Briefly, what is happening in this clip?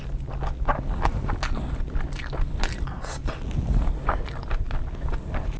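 Close-miked eating: chewing and biting on hand-fed mouthfuls of chicken biryani and chicken curry, with many irregular sharp wet clicks and crunches, over a low steady hum.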